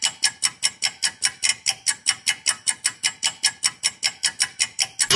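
Rapid, evenly spaced clock-like ticking, about five or six ticks a second, as from a ticking timer. Near the end it stops with a single bell ding that rings on and slowly fades.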